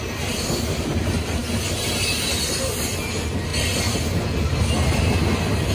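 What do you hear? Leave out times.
A CSX coal train's open-top hopper cars rolling past: a steady rumble of steel wheels on rail that swells and eases, with brief high wheel squeals now and then.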